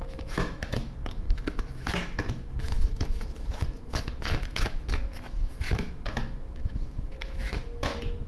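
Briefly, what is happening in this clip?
Tarot cards being dealt one at a time onto a tabletop: an irregular run of soft card slaps and slides.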